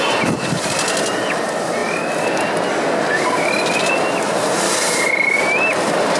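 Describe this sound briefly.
Steady wind and surf noise on the beach.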